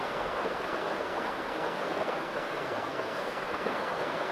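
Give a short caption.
A creek's water running steadily: a continuous, even rush of flowing water.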